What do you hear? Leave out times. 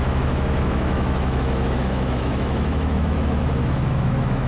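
Heavy diesel engines of a MAN tipper truck and an asphalt paver running steadily while the truck feeds the paver.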